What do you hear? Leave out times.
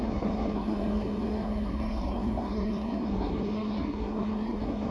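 Double-decker bus running along the road, heard from inside the cabin: a steady drive hum with one constant tone over low road rumble.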